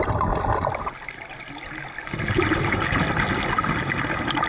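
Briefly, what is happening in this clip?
Scuba diver breathing through a regulator underwater.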